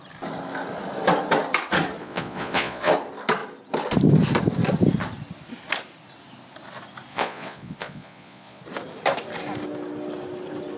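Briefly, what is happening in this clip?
Skateboard wheels rolling on concrete, broken by many sharp pops, clacks and landing slaps of the board as tricks are tried on ledges and curbs.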